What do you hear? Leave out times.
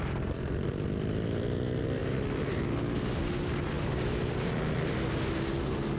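Ohvale 110M mini GP bike engine recorded onboard, revving up under acceleration and falling off again into corners several times.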